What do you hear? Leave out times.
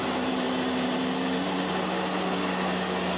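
Upright carpet shampooer running steadily while being pushed and pulled across carpet: a continuous motor hum with a hiss of air and suction.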